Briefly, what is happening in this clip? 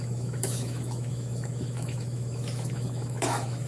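Noodle broth simmering in a large aluminium pan over a steady low hum.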